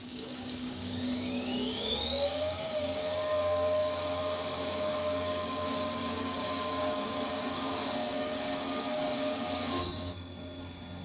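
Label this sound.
CNC mill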